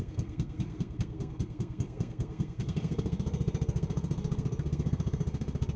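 Small boat engine of an outrigger bangka running with a fast, even putter. It grows louder and steadier about two and a half seconds in.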